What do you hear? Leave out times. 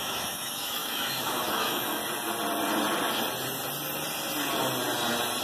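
Angle grinder grinding the steel rim of a hatch opening cut in a steel deck, a steady grinding noise with its pitch shifting as the disc bites.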